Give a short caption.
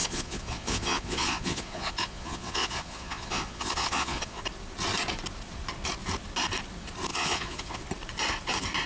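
A blunt kitchen knife slicing an onion on a flat ceramic plate.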